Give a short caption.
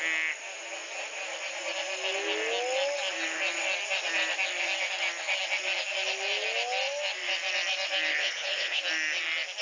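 Dense chorus of many frogs calling, a breeding chorus set off by the first night of rain after a long drought.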